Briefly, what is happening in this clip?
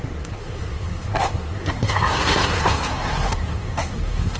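Scissors snipping through paper, trimming a glued printer-paper cutout flush with the edge of a journal page: faint, scattered snips with some paper rustling.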